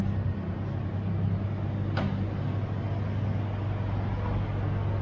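A steady low hum, with a single sharp metallic clink about two seconds in as a serving ladle strikes the metal food tray.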